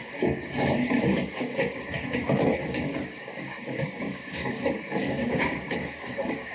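Plastic clicks and knocks from a toilet cistern's fill valve being handled and fitted inside the tank, with one louder knock a little under two and a half seconds in.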